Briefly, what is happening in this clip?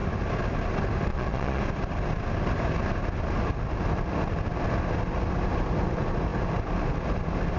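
2016 Mazda MX-5 Club's 2.0-litre four-cylinder engine running under way at track speed, with steady road and wind noise, heard from inside the cabin. The sound stays loud and even throughout.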